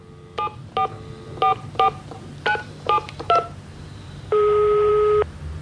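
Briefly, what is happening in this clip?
Telephone handset lifted with a click, a number dialed in a quick run of push-button tone beeps.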